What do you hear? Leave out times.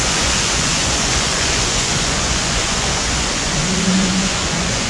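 Steady, even rushing of running water from an indoor creek and waterfall display, with no breaks.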